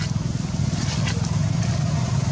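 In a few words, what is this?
engine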